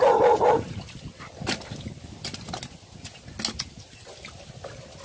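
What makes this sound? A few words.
dog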